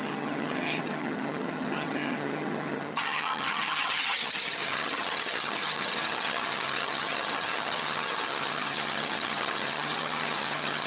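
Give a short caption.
Skybolt biplane's engine being started with the mixture rich and the throttle closed.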